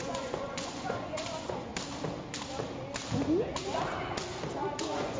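Double dutch jump ropes slapping a wooden gym floor in a steady rhythm, about two sharp slaps a second.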